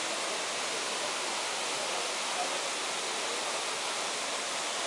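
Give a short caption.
Waterfall in high flow pouring heavily into its plunge pool: a steady rush of water.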